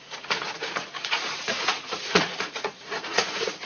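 Cardboard shipping box being handled and opened, with irregular rustles, scrapes and light knocks as its contents are dug out.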